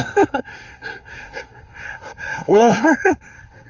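Golfers' wordless exclamations of approval at a shot: a loud drawn-out "wow" trailing off at the start and another short vocal cry about three seconds in.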